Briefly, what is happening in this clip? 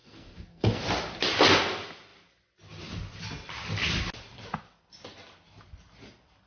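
Old lath-and-plaster ceiling being pulled down by hand.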